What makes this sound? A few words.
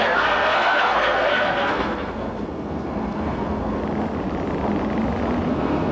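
laugh track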